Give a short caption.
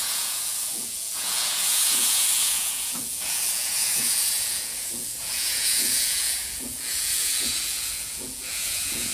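Baldwin-built steam locomotive starting away with its cylinder cocks open, blowing a loud steady hiss of steam.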